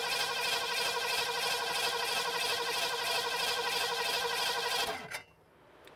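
1967 Mustang's small-block Ford V8 cranking on the starter with no spark, the coil disconnected. It spins at a steady speed with only a slight lope and no dead spots or surging, a sign of healthy, even compression. The cranking stops suddenly about five seconds in.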